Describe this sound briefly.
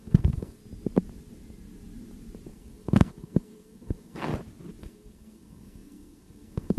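Muffled low rumble of a passing double-stack freight train, with irregular heavy thumps, often in close pairs, as wheels pass over the track. It sounds dull and cut off at the top, as if played back through a screen's speaker and re-recorded.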